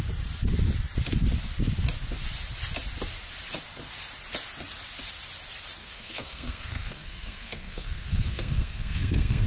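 Wind buffeting the microphone in uneven low rumbles over a faint, steady high hiss, with scattered light clicks.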